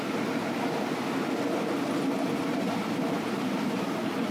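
Ride-on 7¼-inch gauge model SD40-2 diesel locomotive running steadily along the track: an even hum from its drive mixed with the rumble of its wheels on the rails.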